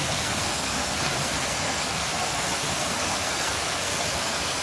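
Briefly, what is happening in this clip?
A tall, narrow waterfall rushes steadily, an even hiss of falling water.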